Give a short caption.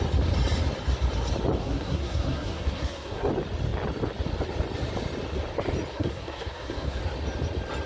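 Freight train tank cars and coil cars rolling past: a steady low rumble with scattered sharp clicks and clanks of the wheels on the rails.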